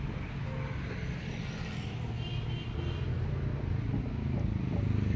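Road traffic: a motor vehicle's engine running along the road, getting louder near the end as it comes closer.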